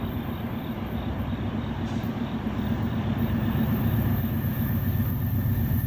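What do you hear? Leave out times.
A Norfolk Southern freight led by a GE C44-9W and an EMD SD70M diesel-electric locomotive approaches at about 49 mph.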